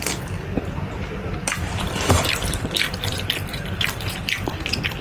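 Close-miked wet eating sounds: instant fried noodles slurped into the mouth, then chewed, with many small wet clicks and smacks.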